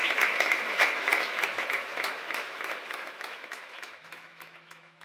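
Audience applauding, a dense patter of many hands that fades steadily away to almost nothing.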